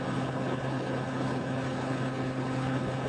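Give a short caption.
Motor and propeller of an FPV flying wing in flight, heard from the camera on board: a steady whine over a rushing hiss.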